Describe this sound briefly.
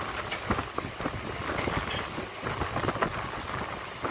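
Running noise of a moving train heard from inside the coach by the window: a dense rushing of wind and rail noise, full of small rattles and clicks.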